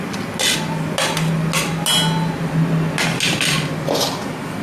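A series of light clinks and knocks as a knife and plate tap against a stainless-steel mixer-grinder jar while roasted onion pieces are scraped into it, over a faint low hum.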